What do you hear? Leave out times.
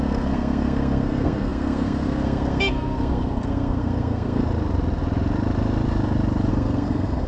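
Viar Cross X 200 single-cylinder four-stroke motorcycle engine running while riding, heard from the rider's helmet camera.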